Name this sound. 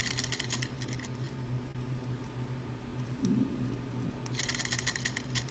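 Stirling engine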